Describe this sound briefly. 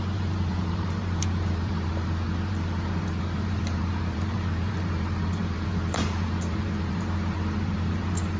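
A steady low mechanical hum, like an idling engine, with four sharp clacks from the honor guards' drill.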